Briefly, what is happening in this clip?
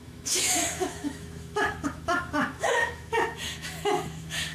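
A person laughing.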